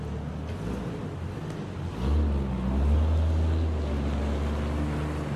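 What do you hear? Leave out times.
Cars driving through a parking lot on wet pavement, tyres hissing and engines running.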